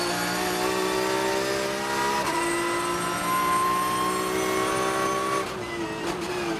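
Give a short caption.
Porsche 911 GT3 Cup race car's flat-six engine at high revs, heard from inside the cockpit, pulling hard and shifting up through the gears.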